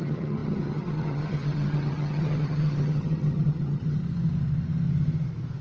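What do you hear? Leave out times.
Heavy truck's diesel engine running as it passes close by.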